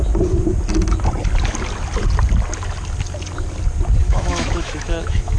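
Water sloshing and slapping against a kayak's hull, with scattered knocks and clicks and a low rumble of wind on the microphone.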